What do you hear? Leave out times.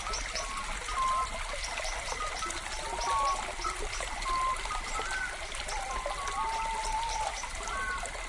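Water trickling and babbling steadily like a small stream, with short bird chirps scattered throughout and a faint steady high tone.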